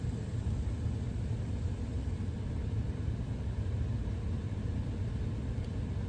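Steady low rumble of road vehicles, with a faint click near the end.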